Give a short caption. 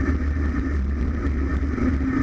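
Steady, loud wind buffeting the microphone of a camera on a bicycle going fast downhill, a deep rumble that holds without a break.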